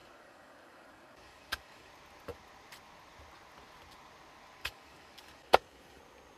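A knife chopping a peeled white root on a wooden stump block: about seven sharp chops at uneven intervals, beginning about one and a half seconds in, the loudest ones near the end.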